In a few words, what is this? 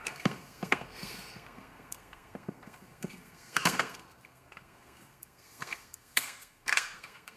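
plastic handling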